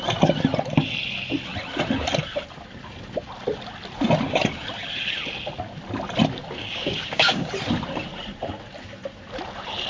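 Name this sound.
water on hull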